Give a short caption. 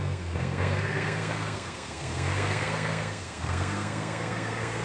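Canal taxi boat's engine running.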